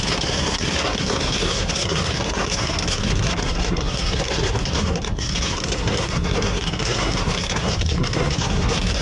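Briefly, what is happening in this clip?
Heavy rain beating on a car's roof and windscreen, heard from inside the cabin as a steady, even noise.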